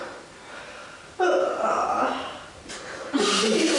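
A person's wordless vocal sounds: a breathy gasp at the start, a sudden voiced sound about one and a half seconds in, then louder breathy vocalising from about three and a half seconds in.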